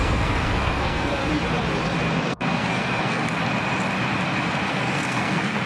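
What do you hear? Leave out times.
Steady, loud rumble and hiss of a coach bus's engine and road noise.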